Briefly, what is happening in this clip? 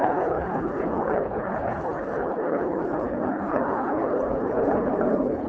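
Mitsubishi F-2 fighter's single F110 turbofan at full afterburner on takeoff: a loud jet roar as it rolls down the runway and lifts off, the sound growing duller and more rumbling as the jet climbs away.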